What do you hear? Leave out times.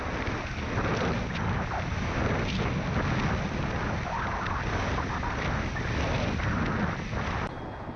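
Wind rushing over an action camera's microphone while kitefoiling at speed, mixed with the hiss and splash of water under the board.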